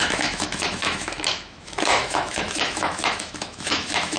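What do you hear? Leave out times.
A deck of fortune-telling cards being shuffled by hand.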